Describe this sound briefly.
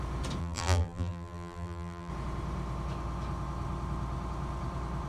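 Excavator's diesel engine running steadily at an even pitch.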